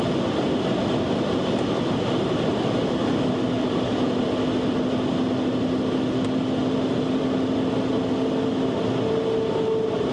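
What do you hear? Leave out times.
Cabin noise of a BMW 130i at speed: a steady drone from its 3.0-litre straight-six engine over loud wind and tyre noise.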